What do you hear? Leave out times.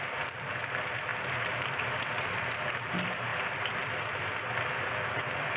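Powder-coated daikon radish sticks deep-frying in oil in a frying pan: a steady sizzle.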